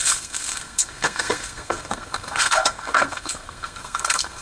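A trading card pack being handled and opened by hand: scattered sharp clicks and crackles of the wrapper and the cards, about nine of them.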